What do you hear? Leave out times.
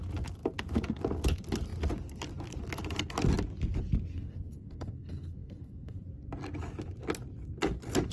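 Tape being peeled and torn from a doll's cardboard box, with the clear plastic packaging crinkling and rustling in irregular snaps.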